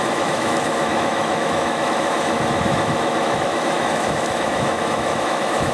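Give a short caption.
Steady motor hum and whine of a radio-controlled model fire truck's pump running while its roof monitor sprays foam.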